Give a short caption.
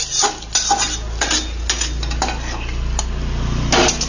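Hot tempering oil with mustard seeds, garlic, dried red chillies and curry leaves tipped from a small iron pan into a pot of sambar, sizzling. A metal spatula scrapes and knocks repeatedly against the iron pan to clear it out.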